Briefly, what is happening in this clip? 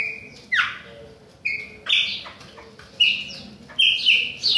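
Chopi blackbird (Gnorimopsar chopi) singing.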